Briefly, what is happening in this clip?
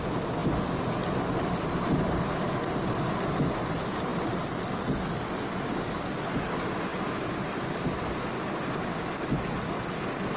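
Heavy rain falling as a dense, steady hiss.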